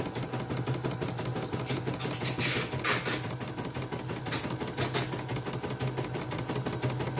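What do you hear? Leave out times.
CNY portable computerized embroidery machine stitching at speed: a rapid, even needle ticking over a steady motor hum.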